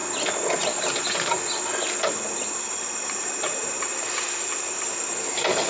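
Steady high-pitched insect chorus, with two short clicks of wires being handled in a metal electrical box, one about two seconds in and one near the end.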